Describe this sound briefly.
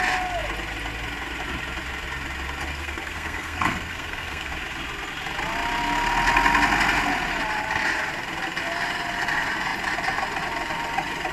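Diesel engines of a Hino Dutro dump truck and a wheel loader running while the truck's raised bed tips out soil.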